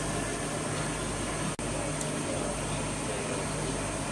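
Steady outdoor background din with a low, even hum underneath, cut by a momentary dropout a little under two seconds in.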